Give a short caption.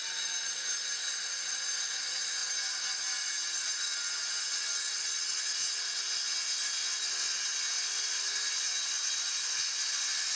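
Porter-Cable circular saw with a water-fed diamond blade cutting through a granite countertop slab: a steady high-pitched whine with grinding.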